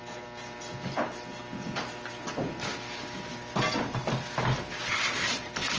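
A handful of light knocks and clinks as a plaster rock casting is handled and set down on a tabletop beside a metal bowl, over a steady background hum.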